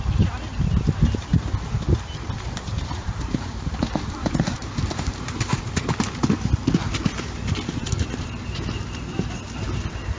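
Horse cantering on sand arena footing: a rhythm of dull hoofbeats, loudest about halfway through as the horse passes close.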